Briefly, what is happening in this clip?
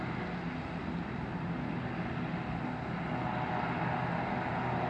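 Sea King rescue helicopter running on the ground.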